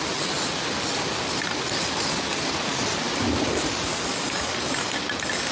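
Aerosol spray paint can hissing faintly and evenly as green paint goes onto a steel slab; the can is almost empty. A few light clicks sound over the hiss.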